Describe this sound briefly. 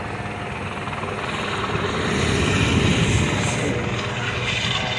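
Eurocopter EC130 helicopter flying away: rotor and turbine noise fade slowly with distance.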